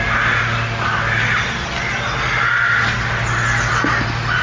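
Crows cawing over and over, a string of short calls with the loudest about two and a half seconds in, over a steady low hum. A sharp knock comes near the end.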